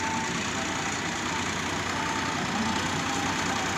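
Ford 3610 tractor's three-cylinder diesel engine running steadily under load as it drags a rear implement across loose, ploughed soil.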